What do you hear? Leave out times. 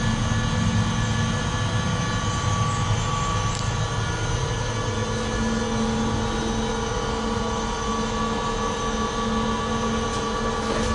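Steady running noise inside a moving cable car cabin: a low hum with a faint held whine.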